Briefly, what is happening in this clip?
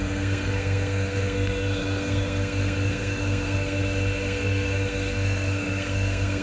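Steady low electrical hum over a faint background hiss.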